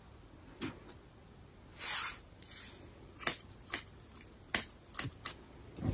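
Grooming scissors snipping through a standard poodle's curly coat: a brief rustle, then about six sharp snips in the second half.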